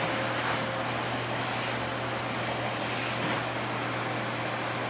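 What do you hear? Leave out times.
Canister vacuum cleaner running steadily, with a constant hum and high whine, as its brush nozzle is drawn through a cat's fur.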